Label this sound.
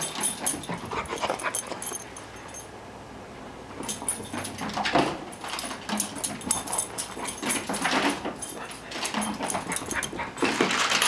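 puppy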